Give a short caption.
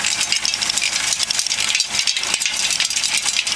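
PTO-driven manure spreader running: its drive chains, sprockets, gears and cam clatter and rattle steadily as they turn the rear auger and the floor conveyor. A tractor engine idles beneath the rattle.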